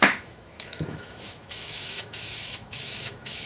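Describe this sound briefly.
Aerosol spray can of clear coat hissing in many short bursts and a few longer passes over a motorcycle helmet.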